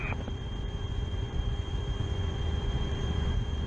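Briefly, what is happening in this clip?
Steady low rumble and hiss on the Apollo 17 launch air-to-ground radio loop, with a faint steady high tone underneath.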